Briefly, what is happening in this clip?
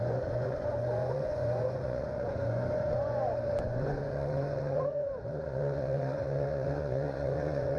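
Arctic Cat Panther 570 snowmobile's two-stroke twin engine running under steady throttle while the sled carves circles in snow with two riders aboard.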